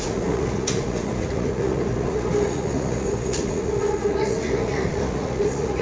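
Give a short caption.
Running noise of a BTS Skytrain carriage heard from inside the car as the train travels along the elevated track.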